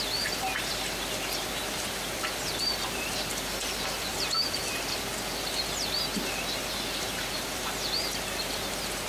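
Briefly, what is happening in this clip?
Steady hiss of light summer rain with small birds chirping throughout in short, high notes, and scattered sharp drips.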